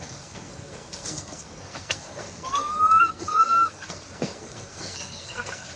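Infant long-tailed macaque giving two short, high calls about two and a half seconds in, the first rising in pitch and the second held level, over faint scattered clicks.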